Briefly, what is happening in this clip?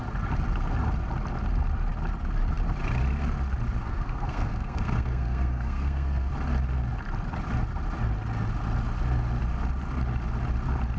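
ATV engine running as the machine drives over dirt and slickrock trail.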